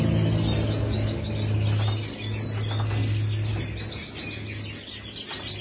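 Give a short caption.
European goldfinches twittering, with many quick high chirps, over a steady low hum.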